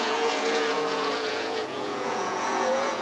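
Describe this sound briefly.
Several super late model stock car V8 engines running at racing speed on a short oval.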